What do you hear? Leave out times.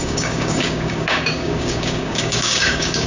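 Forks and spoons clinking and scraping against ceramic bowls at a meal, with scattered sharp clicks and a couple of louder rattling bursts as a small plastic bottle is handled and tipped.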